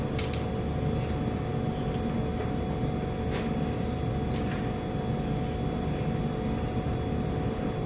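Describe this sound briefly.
Steady machine hum with a low rumble, like a running household appliance or fan.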